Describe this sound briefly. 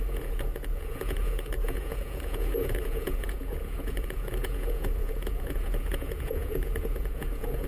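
Steady wind rumble on a GoPro's microphone, with choppy water slapping against the hull of a small boat.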